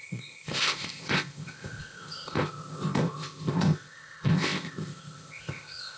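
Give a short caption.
Irregular sharp knocks and clunks, about eight in all, from hands working on the plastic cabinet of a single-tub washing machine.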